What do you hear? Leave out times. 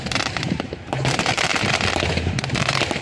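Aerial fireworks bursting close overhead: dense crackling and popping from golden crackle-effect shells, with sharp bangs among them, coming in two waves.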